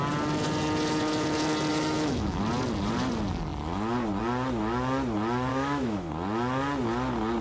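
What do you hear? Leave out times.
DLE 20cc single-cylinder two-stroke gas engine on a model aircraft, running with its propeller.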